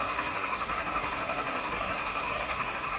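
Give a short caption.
Running noise of a moving electric commuter train heard from inside the carriage, likely a JR 205-series unit: a steady mechanical hum and whine with a fast, even pulsing.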